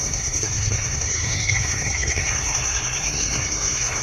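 Crickets trilling: one fast, even, high trill runs on steadily, and a second, lower trill joins for about a second around the middle, over a low background rumble.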